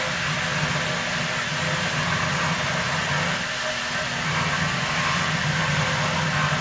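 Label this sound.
hiss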